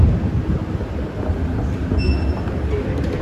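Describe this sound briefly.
Low, uneven rumble of a moving escalator as it is ridden down.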